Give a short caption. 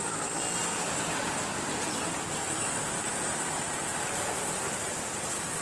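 Steady road traffic noise from a city street: an even rumble and hiss with no single vehicle standing out.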